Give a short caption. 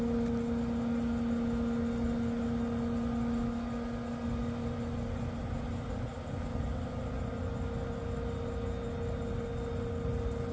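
Diesel engine of a 110-ton truck-mounted crane running steadily under hydraulic load, with a steady two-note hum over the rumble, as the crane hoists and swings a 10,000 lb breaker.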